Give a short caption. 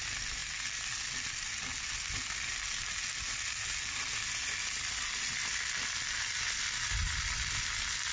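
Chopped mushrooms sizzling in a black steel frying pan over wood embers.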